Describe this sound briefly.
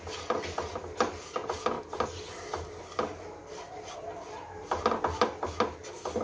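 Silicone spatula stirring and scraping a crumbly rice-flour dough around a nonstick pan, in quick irregular strokes, as the flour cooks and takes up the water.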